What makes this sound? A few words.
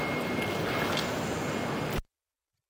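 machinery noise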